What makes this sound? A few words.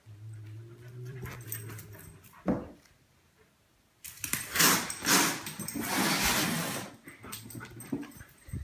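pet growl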